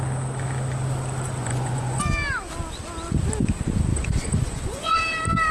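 A cat meowing twice: a short call falling in pitch about two seconds in, and a longer one near the end that falls away. A low steady hum stops just before the first meow, and faint thumps come between the calls.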